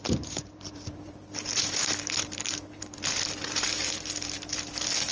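A single sharp knock, then a clear plastic Ziploc bag crinkling and rustling in irregular bursts as it is handled.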